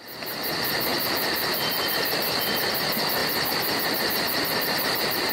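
Steady insect chorus of cricket-type trilling, fading in over the first second, with a quick, even pulsing high up.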